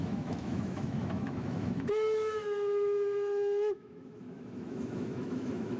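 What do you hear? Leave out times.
Steam locomotive working a passenger train past at close range.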